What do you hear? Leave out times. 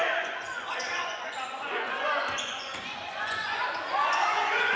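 Basketball game in a gym: a ball dribbling on the hardwood court under continuous indistinct shouting and talking from players and spectators, echoing in the hall.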